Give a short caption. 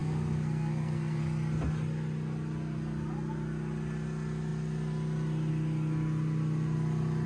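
Yanmar 4JH-45 inboard diesel engine running at a steady hum.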